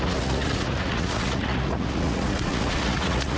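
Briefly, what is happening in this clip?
Heavy wind buffeting the camera microphone from skiing downhill at 60 to 70 km/h, steady throughout, with the hiss of skis running over hard-packed snow.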